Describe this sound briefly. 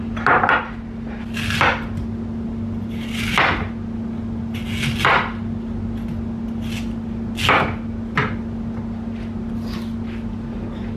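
Kitchen knife chopping a pear on a wooden cutting board: about twenty separate chops at an uneven pace, some with a short crunch as the blade goes through the firm flesh.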